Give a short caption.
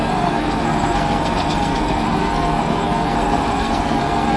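Steady, even machine-like hum with several constant tones.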